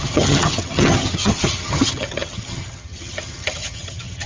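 Items being rummaged and lifted out of a cardboard box: a few knocks and clunks with rustling in the first two seconds, then quieter handling.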